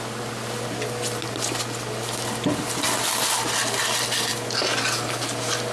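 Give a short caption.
Rustling and crinkling of a nonwoven spice bag full of bay leaves and dried chilies, handled in latex-gloved hands and set into a stainless steel pot.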